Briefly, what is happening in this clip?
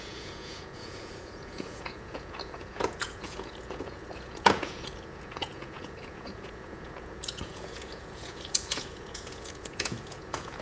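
Close-miked chewing and biting of waffle fries with ketchup and a fried chicken tender: wet mouth sounds and soft crunches, with scattered sharp clicks.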